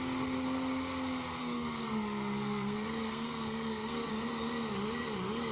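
Diesel pickup truck engine running hard under load while pulling a weight-transfer sled. Its note holds steady, then slowly sags and wavers up and down as the load builds, and drops off sharply near the end.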